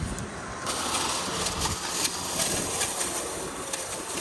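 Mowrator S1 battery-electric remote-controlled lawn mower running as it drives off through long grass: a steady noisy hiss over an uneven low rumble, brightening about a second in.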